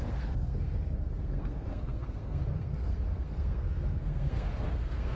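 Steady low rumble of wind buffeting the microphone aboard a boat at sea.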